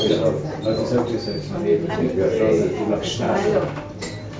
kellerstüberl wild, grillparzerstr. 5, 6020 innsbruck